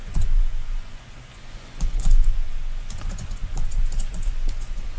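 Typing on a computer keyboard: scattered keystrokes in short bursts, quickest from about two to four and a half seconds in.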